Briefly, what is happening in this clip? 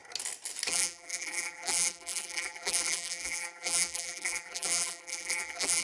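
Euro coins pouring out of a Bally Wulff FOXX slot machine into its payout tray, a fast, unbroken clinking rattle as the machine pays out a big win coin by coin.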